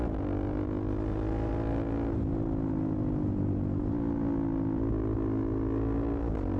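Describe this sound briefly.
The single-cylinder engine of a third-generation KTM 390 Duke running under way, its revs rising and falling over and over through the gears.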